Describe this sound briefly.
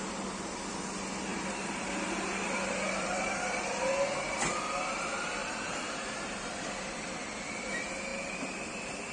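HŽPP series 6112 electric multiple unit pulling away and accelerating, its traction motors and inverters giving several rising whines over the rumble of the train.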